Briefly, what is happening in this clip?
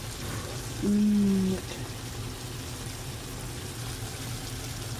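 A pan of ground turkey and chopped tomatoes simmering with a steady sizzle.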